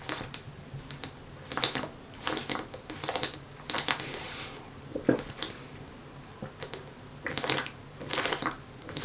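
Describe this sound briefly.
A man drinking from a large bottle in long swigs: irregular gulps and swallows with liquid glugging in the bottle.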